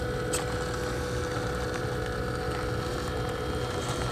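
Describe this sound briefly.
Small electric motor and gearbox of a 1/18-scale FMS FJ Cruiser RC rock crawler whining steadily as it crawls up rock.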